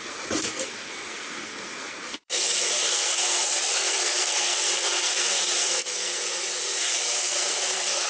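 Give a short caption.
Steel cleaver blade being ground on a belt grinder.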